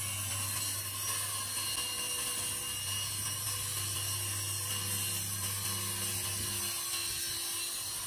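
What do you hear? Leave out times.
A Bosch handheld circular saw runs steadily while its blade cuts along a black film-faced plywood sheet. The sound is a continuous motor whine over the rasp of the cut.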